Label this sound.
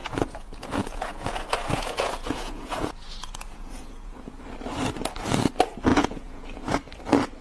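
ice crunching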